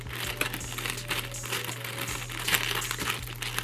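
Thin plastic air-cushion film crinkling and crackling irregularly as fingers feed it into the feed slot of an air cushion machine, over a steady low hum.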